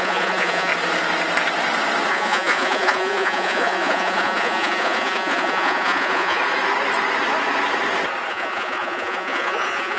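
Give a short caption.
Heavy lorry engine running as a fairground transport lorry comes down the road and passes close by, under continuous crowd chatter.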